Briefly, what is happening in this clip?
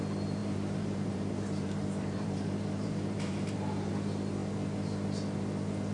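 Steady low mechanical hum of room equipment, even and unbroken, with scattered faint clicks and taps of a laptop being operated.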